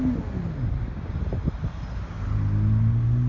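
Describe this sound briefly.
A line of cars, mostly BMWs, driving past one after another, engines rising in pitch as each accelerates by, over tyre rumble.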